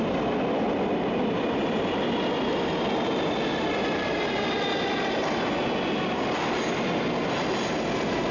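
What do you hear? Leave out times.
Moscow Metro train pulling into the station: a loud, steady rumble of wheels on rail.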